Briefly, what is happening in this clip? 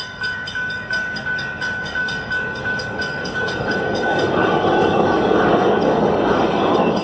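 MI railroad crossing bell ringing continuously in evenly repeated strokes.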